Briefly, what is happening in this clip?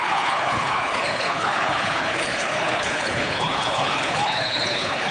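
Steady din of a large indoor sports hall with many volleyball games in play: many voices calling and talking at once, with balls bouncing and short high squeaks from shoes on the court floor.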